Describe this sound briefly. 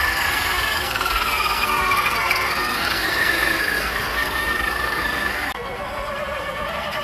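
Electric motors and geartrains of 1/10 scale RC crawler trucks whining as they drive, the pitch rising and falling with the throttle, over an uneven low rumble.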